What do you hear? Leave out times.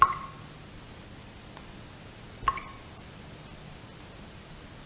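Water dripping.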